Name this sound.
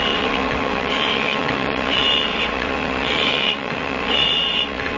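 drill grinder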